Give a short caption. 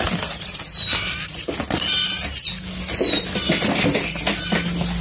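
Young songbirds chirping, many short high rising-and-falling calls through the whole stretch, over the rustle and crinkle of woven bamboo baskets and plastic strapping being handled and cut with scissors.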